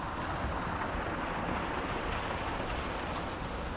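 Steady rushing of flowing river water.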